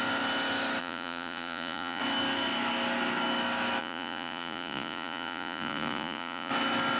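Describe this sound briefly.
Bosch electric pressure washer running steadily, its pump motor giving a constant whine of several held tones over a hiss of spraying water.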